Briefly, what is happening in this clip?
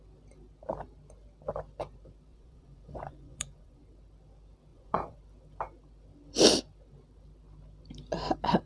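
Close-up mouth sounds of a woman eating very spicy broth: small sips, clicks and breaths.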